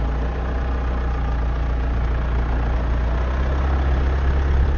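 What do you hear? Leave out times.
Mitsubishi Triton ute's engine running as the ute drives slowly off through long grass.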